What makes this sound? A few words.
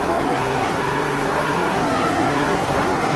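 tractor engine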